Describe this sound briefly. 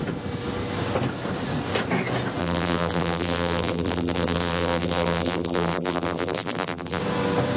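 Caterpillar 330D excavator's diesel engine running steadily under load, with a wavering hydraulic whine, while the steel bucket teeth scrape and knock against a concrete slab and broken concrete grinds and cracks. The knocks and scrapes come irregularly.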